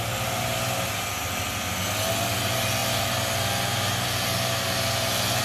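Steady drone of small power-equipment engines, with a backpack leaf blower running as the worker blows down the lawn. A thin whine sits above the engine note and drifts slightly up and down in pitch.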